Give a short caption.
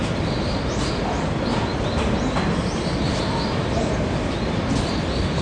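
Steady outdoor background noise with small birds chirping, a scattering of short high chirps at irregular intervals.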